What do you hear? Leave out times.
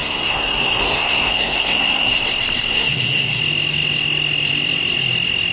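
Crickets and other insects chirping steadily in a chorus.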